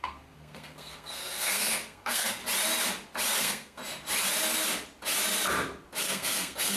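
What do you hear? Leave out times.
Cordless drill with a crosshead bit driving long wood screws into timber.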